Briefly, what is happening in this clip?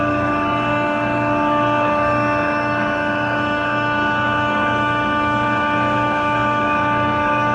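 Large industrial hydraulic machine running, its electric motor and pump giving a steady hum with a slow, regular low pulsing underneath.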